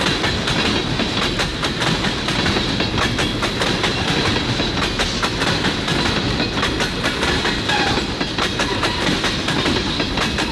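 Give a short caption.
A freight train of empty ethanol tank cars rolling past close by: a steady rumble of steel wheels on rail with a continuous, rapid clickety-clack of wheels over rail joints, and a steady high ring above it.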